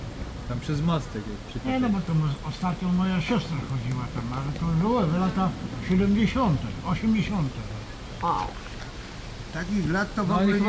Nowe Warpno, Polska - talk about nothing
recorded Marcin Korneluk, talking about nothing at marina place
Nowe Warpno, Poland, 19 August 2015